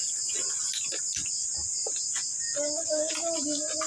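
Crickets chirping in a steady high-pitched chorus, with a few light clicks about a second in and a short low closed-mouth hum during the last second and a half.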